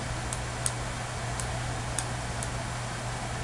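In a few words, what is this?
computer mouse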